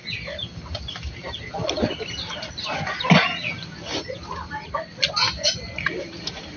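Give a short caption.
Chickens clucking and small birds chirping, with soft clicks of hands working rice on steel plates.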